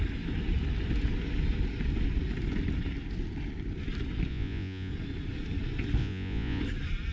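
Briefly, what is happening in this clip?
A mountain bike rolling fast down a dirt and gravel trail: tyre noise and rattling of the bike, with wind rushing over the microphone.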